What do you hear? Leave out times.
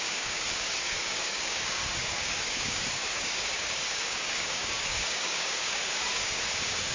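Heavy rain falling steadily on coconut palms and dense tropical foliage, an even hiss throughout.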